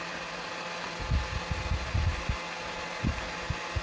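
Electric heat gun running with a steady fan hiss. Soft, irregular low bumps come from hands handling the foam petal.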